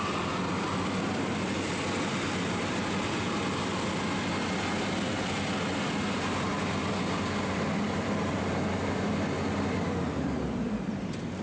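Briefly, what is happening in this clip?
WD115 Pro rice combine harvester running while it harvests.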